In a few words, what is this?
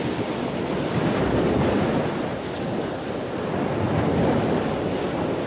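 waves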